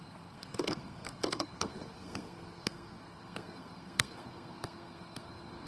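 Soccer ball being juggled with foot and thigh: a run of light taps, about two a second, the sharpest about four seconds in.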